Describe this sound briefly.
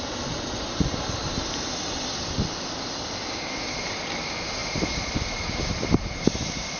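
Hyundai Rotem urban maglev train running along its elevated guideway: a smooth rushing hiss with no wheel-on-rail clatter, growing louder as the car draws nearer.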